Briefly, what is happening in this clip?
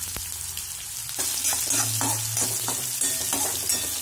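Chopped onions sizzling in hot oil with tempered mustard, cumin and coriander seeds in a metal kadhai.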